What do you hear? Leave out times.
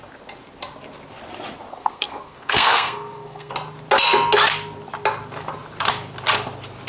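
Cordless drill run in short bursts, spinning nuts off the studs along the oil pan flange of a Rolls-Royce Meteor V12, with sharp clicks and clanks of the socket and nuts on metal.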